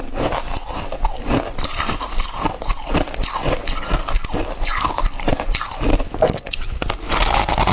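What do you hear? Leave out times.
Loud, continuous crisp crunching and scraping of frost and ice, a dense crackle of many small cracks.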